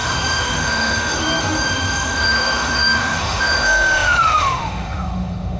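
Small electric air pump inflating an inflatable kayak, running with a steady high whine, then switched off about four seconds in, its pitch falling as the motor spins down.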